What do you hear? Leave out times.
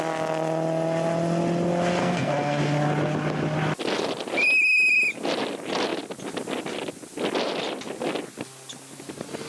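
Ford Focus WRC rally car's turbocharged four-cylinder engine at full throttle, rising in pitch through each gear and dropping at every upshift, several times over, as the car charges past.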